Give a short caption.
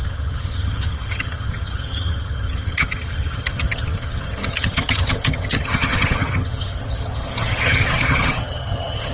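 A steady, high drone of insects from the surrounding vegetation, over a low rumble. A few sharp clicks of handling come through.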